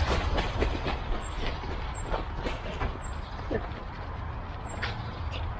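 Dog's paws rustling and crunching through dry fallen leaves as it walks, picked up close by a camera on its head, the crackles densest in the first few seconds and thinning later. A steady low rumble lies underneath.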